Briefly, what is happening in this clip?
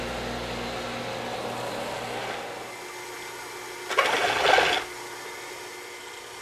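A small milling machine running, its spindle cutting a hole through a steel plate held in a vise: a steady machine whine with cutting noise.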